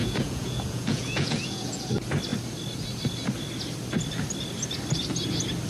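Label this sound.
outdoor ambience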